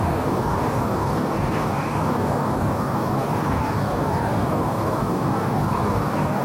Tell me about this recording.
The Drive Moor Crescent Moor Road South Rectory Road, A chill wind gusts, in the early dawn, gulls cry above the street, A street-front hedge, dark green dotted with red, a gatepost rots